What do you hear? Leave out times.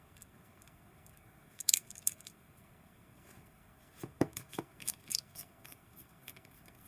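Small clicks and taps of a rubber-gripped metal camera bracket being handled, in a few short clusters.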